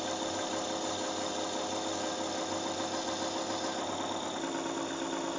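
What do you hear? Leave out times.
Small electric motor of a watchmaker's lathe running steadily and driving the spindle by belt, a steady hum.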